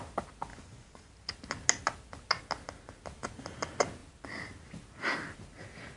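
A run of faint, quick light clicks, about five a second, that stops about three and a half seconds in.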